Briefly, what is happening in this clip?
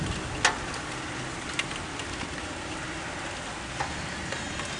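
Steady rain during a thunderstorm.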